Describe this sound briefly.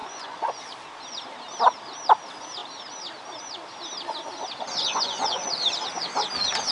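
Chickens clucking.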